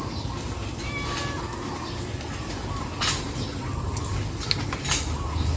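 Outdoor ambience with a few faint bird calls, a steady high-pitched insect drone, and a low rumble that grows louder near the end.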